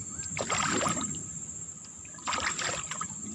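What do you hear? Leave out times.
Hooked snakehead thrashing at the water's surface on a fishing line.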